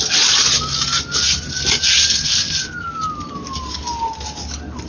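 A siren wailing in one slow sweep, rising in pitch for the first half and falling back in the second. Over it, plastic wrap crinkles and tears as it is pulled off a cardboard box, loudest in the first few seconds.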